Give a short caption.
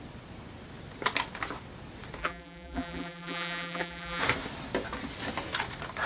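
Items being handled and taken out of a cardboard box: scattered light clicks and knocks, with short rustles of plastic packaging.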